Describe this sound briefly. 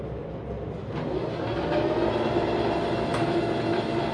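Singer 1507 electric sewing machine's motor driving the bobbin winder.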